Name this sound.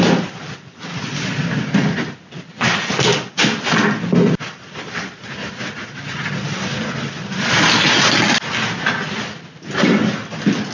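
rug scrubbing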